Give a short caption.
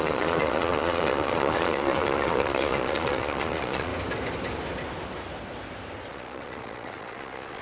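CFR class 060-DA (LDE2100) Sulzer diesel-electric locomotive hauling passenger coaches slowly past, its engine running and the wheels rumbling over the rails.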